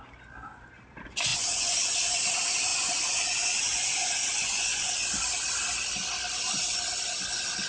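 Aerosol insecticide can spraying: a steady hiss that starts suddenly about one and a half seconds in, and weakens somewhat about six seconds in.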